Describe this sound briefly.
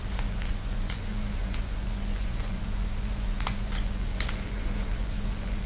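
Combination padlock's number wheels being turned by thumb during decoding by feel, giving about a dozen faint, irregular clicks over a steady low hum.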